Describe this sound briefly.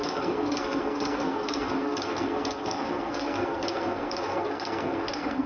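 Elliott 10M metal shaper taking a light skim cut across an aluminium cylinder head.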